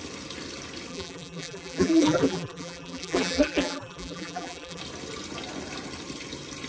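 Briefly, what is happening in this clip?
A steady rushing hiss.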